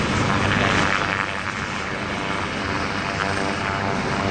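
AgustaWestland HH-139A (AW139) twin-turboshaft helicopter in flight: steady rotor and turbine noise. It dips slightly in loudness midway and swells again near the end.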